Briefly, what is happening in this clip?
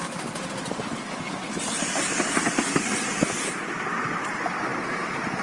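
7¼-inch gauge miniature ride-on train running along the track, its wheels rumbling and clicking steadily over the rails.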